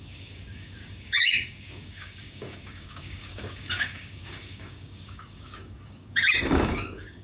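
Cockatiel screeching twice: a sharp, high call about a second in and a longer, harsher one near the end, with soft chirps in between.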